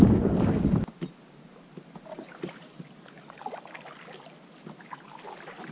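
A kayak's hull scraping and rumbling over rock for about a second as it is launched. Then quiet paddling follows, with the paddle dipping, water dripping and lapping, and faint small knocks.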